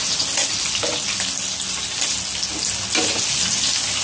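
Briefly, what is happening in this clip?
Chicken wings deep-frying in a pan of oil, a steady sizzle.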